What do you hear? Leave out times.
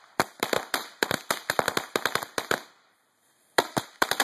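Strings of Cutting Edge ladyfinger firecrackers going off in rapid, irregular cracks.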